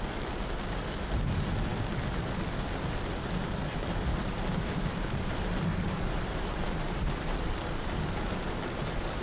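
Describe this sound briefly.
Steady rain falling.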